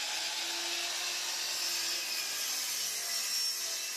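DeWalt miter saw running steadily at full speed, its blade cutting a 45-degree miter through a treated-lumber 2x4.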